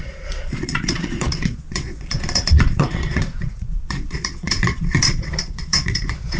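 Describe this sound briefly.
Small metal shower-trim parts clicking and clinking in the hands as they are fitted onto a Moen Posi-Temp valve's cartridge stem, with a few dull knocks, about three of them.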